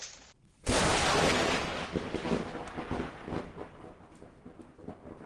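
A sudden, loud thunderclap about a second in, then a rumble that slowly dies away over several seconds.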